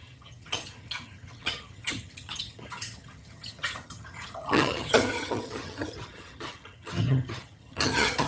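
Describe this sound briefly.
Two people eating tteokbokki: chewing and slurping, with metal chopsticks and a spoon clicking against the bowls, and a few short murmurs now and then.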